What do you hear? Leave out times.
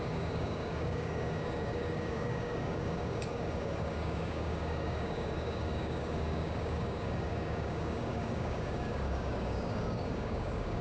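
Cessna 208 Grand Caravan's single turboprop engine and propeller running at taxi power, heard inside the cockpit: a steady drone with a thin high turbine whine over it.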